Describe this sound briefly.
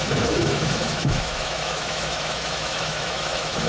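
Shrimp and sliced smoked sausage with onions and peppers sizzling steadily in a large skillet.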